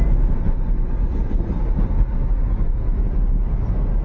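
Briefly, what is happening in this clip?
Steady engine drone and road rumble inside the cabin of a car driving on a highway.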